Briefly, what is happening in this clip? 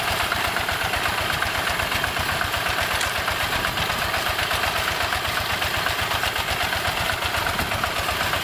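Yanmar single-cylinder diesel engine of a two-wheel hand tractor running steadily under load while it pulls a plow through wet paddy soil, with a fast, even beat.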